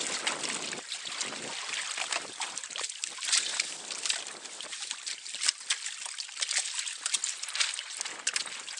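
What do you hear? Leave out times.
Sea water lapping and splashing against a kayak's hull, an uneven wash broken by many short splashes and light knocks.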